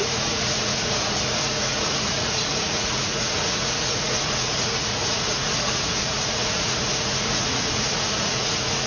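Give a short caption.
Engine-room noise of a running 800 hp triple-expansion reciprocating steam engine: a dense, continuous mechanical rush with steady hums underneath.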